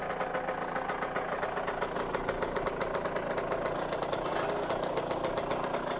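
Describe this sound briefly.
Yamaha YZ125 two-stroke single-cylinder engine, just started for the first time, being blipped: about seven quick revs that each fall away again.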